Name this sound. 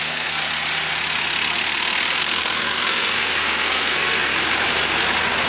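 van engine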